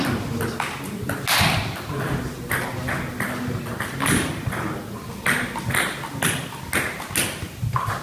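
Table tennis ball clicking off bats and the table during rallies: a series of sharp, irregularly spaced ticks, with a short lull near the end before play resumes.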